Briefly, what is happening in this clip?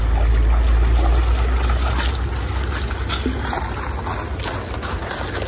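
River water trickling and sloshing, with a steady low rumble and a few faint clicks.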